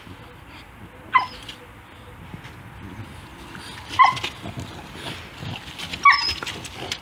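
A dog giving three short, high-pitched barks, spaced a couple of seconds apart, the last two the loudest.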